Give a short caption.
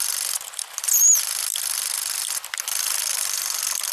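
Hand filing of a copper piece held in a clamp.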